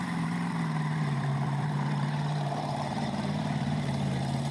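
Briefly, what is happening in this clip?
An old sedan's engine revving as the car drives off across a muddy field.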